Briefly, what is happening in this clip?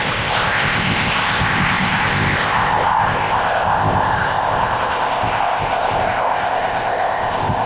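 Airliner's engines running loud and steady as the plane passes close by, a faint whine running through the noise.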